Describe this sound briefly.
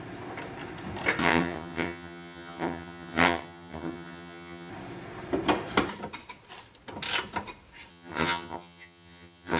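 Hand wrenches and sockets working the bolts of a car's rear suspension during reassembly: a long run of irregular sharp metallic clicks, ratcheting and clanks.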